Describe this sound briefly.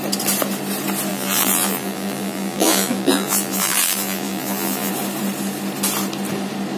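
Unboxing handling noise: a cardboard box and its packaging rustling, and small plastic and metal items clicking as they are picked up and set down on a hard tabletop, over a steady low hum.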